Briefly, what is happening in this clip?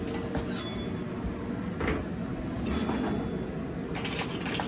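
Kitchen clatter: scattered clinks and knocks of dishes and utensils over a steady background hum.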